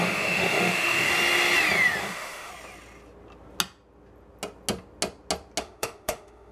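Electric hand mixer running at low speed with a steady high whine as it beats pudding in a stainless steel bowl; about two seconds in it is switched off and the whine falls away as the motor spins down. Then a quick series of sharp metallic clinks, about eight, as the metal beaters knock against the steel bowl.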